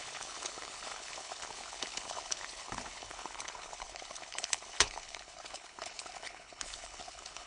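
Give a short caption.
Eggs frying in a pan: a steady sizzle with scattered pops and crackles.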